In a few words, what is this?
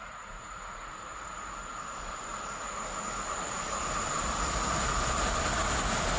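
train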